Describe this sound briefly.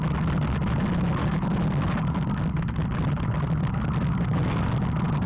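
Wind buffeting the microphone of a camera carried on a mountain bike riding through snow.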